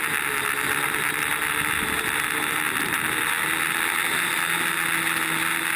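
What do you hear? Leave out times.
DJI Flame Wheel quadcopter's electric motors and propellers buzzing steadily, heard close up from on board with a rushing of air.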